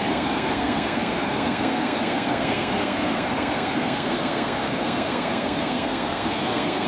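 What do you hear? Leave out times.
Water of a small waterfall and swollen, muddy stream rushing over rocks: a steady, unbroken rush of noise at a constant level.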